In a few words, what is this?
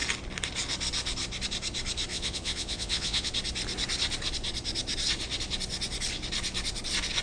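sandpaper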